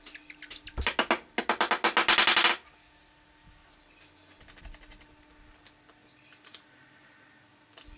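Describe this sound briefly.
Small steel spanner working a bolt through a wooden disc.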